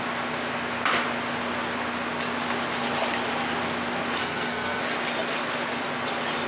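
Small wire whisk stirring a thick sauce in an enamelled pot, its wires rubbing and scraping lightly against the pot from about two and a half seconds in. One sharp knock, the loudest sound, comes about a second in, over a steady low hum.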